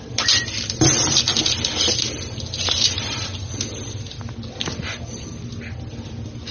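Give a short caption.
Kittens scrabbling and being handled in a cardboard box: claws scratching and bodies bumping on the cardboard.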